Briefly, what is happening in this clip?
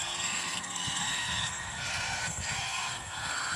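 Electric RC flying-wing plane flying overhead, its motor and propeller droning and shifting as it turns, while its onboard speaker plays recorded starling sounds in repeated phrases as a bird deterrent.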